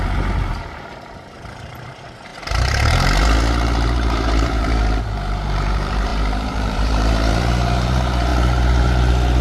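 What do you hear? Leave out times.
Kubota L4708 tractor's 47-horsepower diesel engine running loud under load while it pulls a disc plough.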